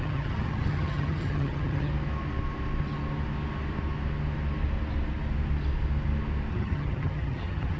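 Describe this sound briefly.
Steady low mechanical hum with a few faint steady tones above it, over the noise of a city street.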